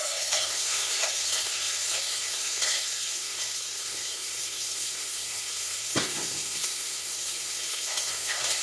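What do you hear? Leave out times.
Onion sizzling and frying in hot oil in a pressure cooker, steady throughout, with a spoon stirring and now and then clicking and scraping against the pot.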